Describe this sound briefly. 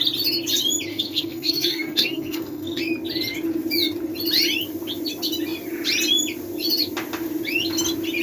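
Birds chirping in quick notes throughout, with wing flapping from a caged common blackbird at its bath, over a steady low hum.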